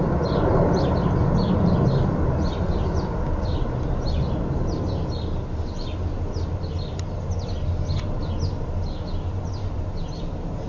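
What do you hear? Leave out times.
Low jet rumble of the Airbus Beluga XL's twin Rolls-Royce Trent 700 engines, fading slowly as the aircraft climbs away.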